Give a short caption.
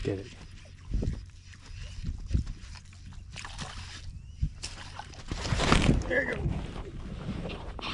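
Wind buffeting the microphone in uneven low gusts.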